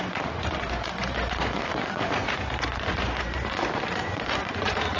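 Fireworks going off: a dense, continuous crackle of many small rapid pops over a low rumble.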